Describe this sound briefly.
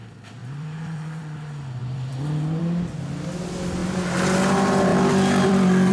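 Renault 8 Gordini rally cars' rear-mounted four-cylinder engines revving hard on gravel stage runs, the pitch climbing and falling again and again through gear changes.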